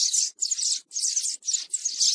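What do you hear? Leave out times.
House sparrow chirping in a rapid, unbroken stream of high chirps, with only brief gaps between runs.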